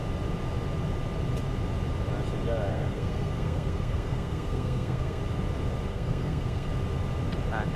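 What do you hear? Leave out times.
Steady cockpit noise of an Airbus A320 standing with both engines idling: a low rumble and air-conditioning hiss with several constant high tones.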